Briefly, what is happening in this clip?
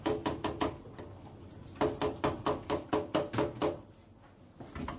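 Wooden spoon stirring and knocking against the side of an aluminium soup pot.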